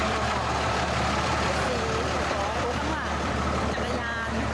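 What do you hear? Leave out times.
A rusty rat-rod cab-over truck's engine running with a steady low rumble.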